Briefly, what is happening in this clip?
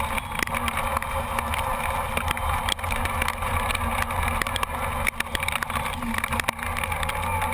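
Traxxas Summit RC truck driving through rain on a wet road: its electric motor and gears whine, rising and falling with speed, over a constant hiss of tyres and water with many small crackling clicks.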